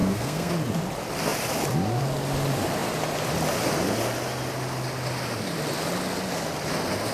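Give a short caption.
Surf churning and wind around a sport boat pinned against jetty rocks.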